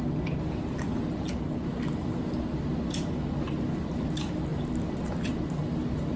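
Wet eating sounds: a salsa-covered steak squishing as fingers pull pieces off it, with chewing and scattered sharp wet clicks, over a steady low hum.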